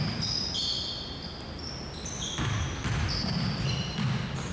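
Basketball game on a hardwood gym floor: sneakers squeaking over and over as players cut and stop, and a basketball bouncing with heavy thuds of feet, thickest about halfway through.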